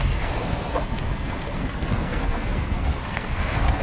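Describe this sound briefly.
Wind buffeting the microphone in a heavy low rumble over a steady rush of water.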